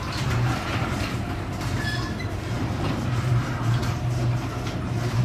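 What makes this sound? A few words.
garage door opener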